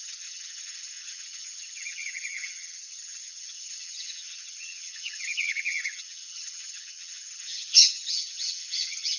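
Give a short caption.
Wild forest ambience.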